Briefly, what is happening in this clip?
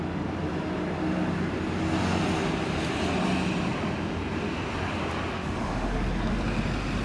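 Street traffic running past, growing steadily louder.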